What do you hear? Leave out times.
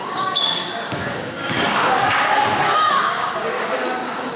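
Gymnasium basketball game sound: spectators' voices and shouts over a basketball dribbling on the hardwood floor.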